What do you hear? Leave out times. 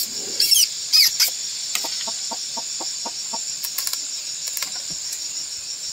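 Chickens clucking softly now and then over a steady high insect drone, with scattered clicks and knocks.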